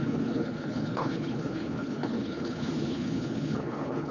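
Stir-frying bean sprouts in a wok over a gas flame: a steady sizzle, with the metal ladle knocking sharply against the wok twice, about a second apart.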